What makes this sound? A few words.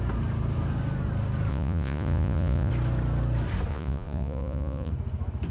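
UTV engine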